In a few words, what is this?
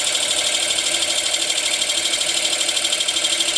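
drill press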